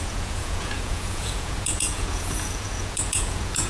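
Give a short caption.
Computer mouse buttons clicking.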